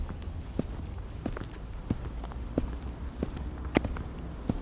Skov, Tårngade, Struer, Denmark - Dry leaves on Tårngade, Struer (left side of street) 1 of 2
Start: Søndergade/Tårngade
End: Tårngade/Ringgade